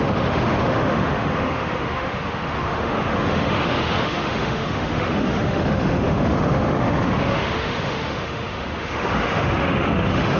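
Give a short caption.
Sea waves breaking and washing up a sandy beach.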